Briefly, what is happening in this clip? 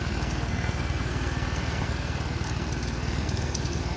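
Engine of a tempo (three-wheeled auto-rickshaw) running steadily as it drives.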